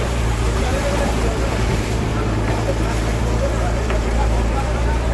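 A fishing boat's engine running with a steady low drone, with water rushing and splashing along the hull as the boat moves through choppy sea.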